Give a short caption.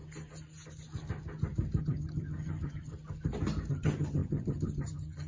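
Small glue brush scrubbing glue onto the edge of book cloth.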